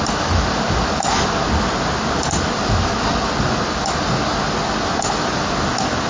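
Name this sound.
computer clicks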